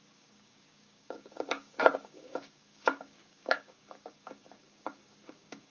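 Irregular plastic clicks and knocks, about a dozen, some with a brief ring, as a blue plastic piece is pressed and worked into a slot in the metal base of a Zortrax M200 3D printer. They start about a second in.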